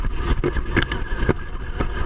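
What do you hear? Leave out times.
Electric RC monster truck (Traxxas E-Revo) heard from a camera mounted on the truck: a faint steady hum.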